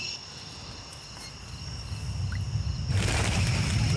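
Crickets chirp at first, then a deep rumble swells, the sound of the volcano stirring. About three seconds in, a loud rush of noise joins the rumble as a flock of birds takes flight.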